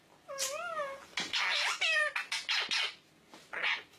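Indian ringneck parakeet vocalising in high, speech-like bursts: a wavering call about half a second in, a longer run of harsh chatter after it, then a short call near the end.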